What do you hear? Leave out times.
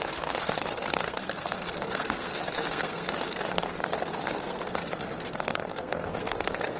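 Cabin noise of a Jeep Wrangler JKU driving a rough trail.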